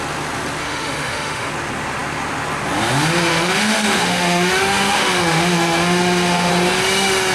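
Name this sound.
chainsaw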